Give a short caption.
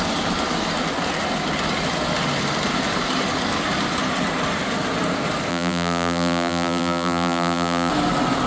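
Postwar Lionel O-gauge electric trains running on three-rail tubular steel track: a steady whir and rumble of motors and metal wheels, the hum shifting slightly in pitch as the trains pass.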